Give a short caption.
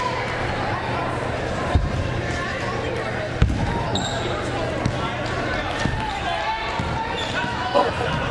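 A basketball bouncing on a hardwood gym floor as it is dribbled, a few thuds standing out, under the murmur of voices in a large echoing gymnasium.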